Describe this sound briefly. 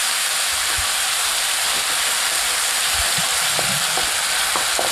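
Chopped onion sizzling steadily in hot oil with whole spices in a kadai.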